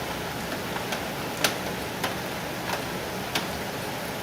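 Raindrops dripping onto a hard surface: single sharp ticks at an uneven pace, roughly one every half second to a second, over a faint steady hiss.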